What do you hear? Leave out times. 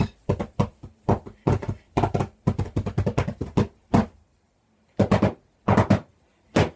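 Drumsticks beating on pillows in fast, irregular flurries of dull thuds, broken by short pauses, with a few single harder hits standing out.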